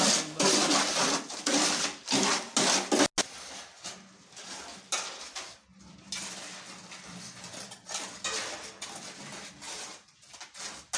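Wet concrete scraped and tipped out of a metal wheelbarrow into a post hole: gritty scraping with metallic clatter. About three seconds in it cuts off abruptly, leaving quieter background with a few light knocks.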